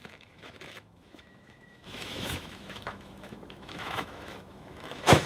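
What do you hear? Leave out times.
Large cardboard shipping carton being tipped over and opened: cardboard scraping and rustling.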